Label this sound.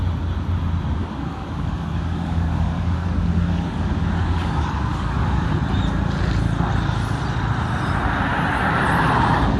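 vehicle engine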